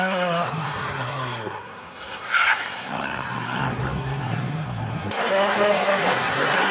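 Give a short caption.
Fiat Seicento rally car's engine revving hard and dropping again and again as it is driven flat out through tight chicanes, with tyres squealing at times. The sound jumps abruptly a few times where the recording is cut between camera positions.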